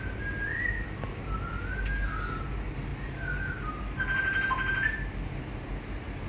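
A string of thin whistled notes sliding up and down. About two-thirds of the way through comes a held, slightly buzzy note that steps up in pitch and ends with a short lower note.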